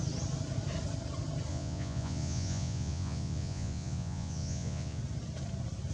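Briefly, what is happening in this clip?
Steady low rumble of a motor vehicle engine running.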